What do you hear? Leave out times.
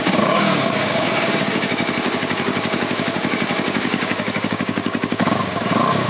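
Yamaha R25 250 cc parallel-twin engine running with the muffler removed, exhaust coming straight out of the open link pipe. It idles with a few short blips of the throttle, and the under-engine pre-chamber keeps the open-pipe note fairly mild.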